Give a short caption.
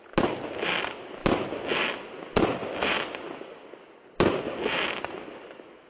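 25 mm, 20-shot firework cake (shot-tube battery) firing.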